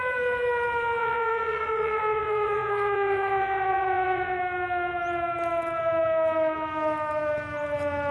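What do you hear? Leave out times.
Siren winding down.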